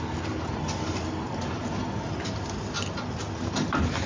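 Manual pallet jack loaded with a drink vending machine being moved by hand over a concrete floor: faint rolling and light ticking, with one short, louder squeak about four seconds in.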